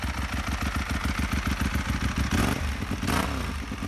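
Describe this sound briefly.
Ducati 1198 SP's 1198 cc L-twin engine running through a Termignoni exhaust.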